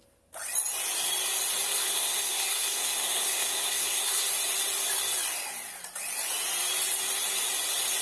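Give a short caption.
Electric hand mixer running, its beaters whisking raw eggs in a glass bowl: a loud, steady motor whine.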